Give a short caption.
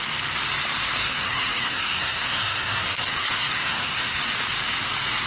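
Chopped onion, leek and red pepper sizzling steadily in butter and oil in a wide frying pan, under a block of raw minced beef just laid on top.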